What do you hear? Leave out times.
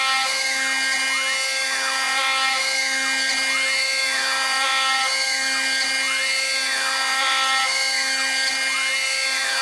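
CNC router spindle with a small end mill conventional-milling a circular pocket in aluminum, at 32.5 in/min feed and 0.03 in depth of cut.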